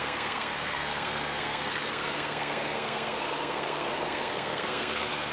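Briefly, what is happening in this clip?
Small plane's engine and propeller in flight, heard from inside the cabin as a steady drone with a low hum.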